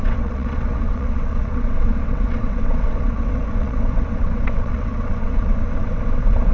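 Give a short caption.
Cessna 152's four-cylinder Lycoming engine and propeller running at taxi power, heard from inside the cabin.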